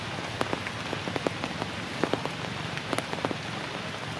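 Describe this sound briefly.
Steady rain falling on forest leaves and branches, with many small drip ticks throughout.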